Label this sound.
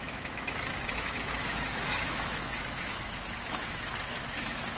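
diesel locomotive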